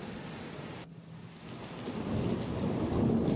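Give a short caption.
Rain falling with deep rolling thunder.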